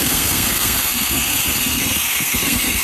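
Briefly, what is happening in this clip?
Handheld electric saw cutting through a plank of karungali (black ebony) hardwood.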